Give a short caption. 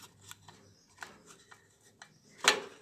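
Scattered metallic clinks, taps and scrapes as a plastic ignition box is handled and screwed onto a gas water heater's sheet-metal frame, with a few louder knocks among them.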